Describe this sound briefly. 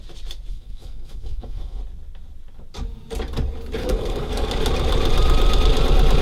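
Bernina sewing machine stitching a seam through a paper foundation and fabric.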